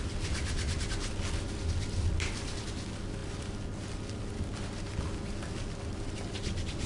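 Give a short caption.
Hands being rubbed together with alcohol hand gel.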